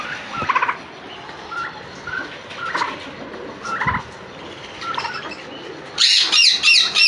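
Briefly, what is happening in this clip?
Cage birds chirping in scattered short calls.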